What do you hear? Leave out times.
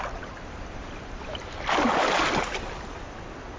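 Shallow river water splashing and sloshing as a hand lets a fish go and the angler moves through the water.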